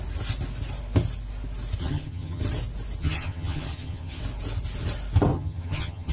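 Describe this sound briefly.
Semolina bread dough being kneaded by hand on a tiled worktop: soft rubbing and pressing with scattered thumps as the dough is pushed down and turned.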